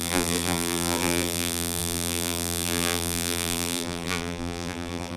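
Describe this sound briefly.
Steady whooshing hum of a kitchen ventilation fan.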